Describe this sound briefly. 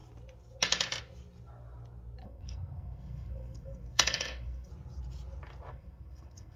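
A screwdriver working screws out of the cast-iron base of an antique scale.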